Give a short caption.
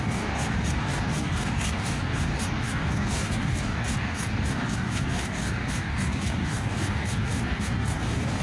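Steady low rumble of wind on the microphone.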